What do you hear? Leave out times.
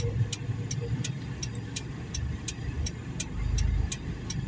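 Low, steady hum of a vehicle heard from inside a car cabin.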